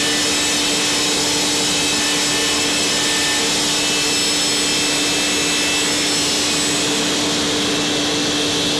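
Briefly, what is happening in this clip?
Table saw running steadily, ripping solid oak boards into strips along the fence, with a constant motor hum under the cutting noise.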